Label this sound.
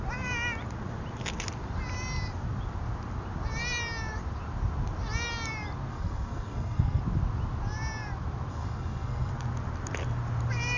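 cat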